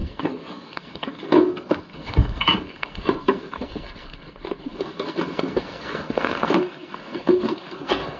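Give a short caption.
Irregular knocks, clicks and light rustling of gear being handled during take-down of a folding wood stove.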